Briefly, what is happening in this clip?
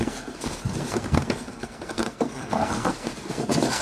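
Cardboard box being worked off styrofoam packing: irregular rustling and scraping of cardboard against foam.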